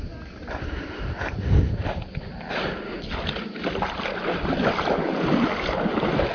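Wind buffeting the microphone in low gusts, the strongest about one and a half seconds in, over gentle water noise at a pebble shore.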